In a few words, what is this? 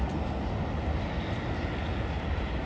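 vehicle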